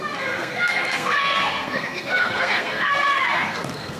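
Voices shouting and calling out across a football pitch, unclear and not close to the microphone.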